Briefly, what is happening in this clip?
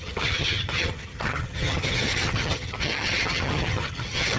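Footsteps of a person walking along a street pavement, with low uneven rumbling and faint outdoor hiss.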